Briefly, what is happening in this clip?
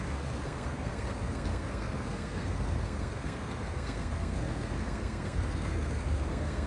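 Water fountain splashing into its pool: a steady, even rush of falling water with a low rumble underneath.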